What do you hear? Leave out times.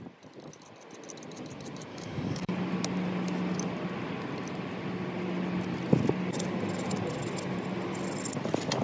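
Metal clinks and rattles of handling steel tool parts.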